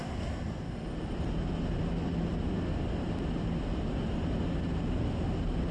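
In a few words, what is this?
train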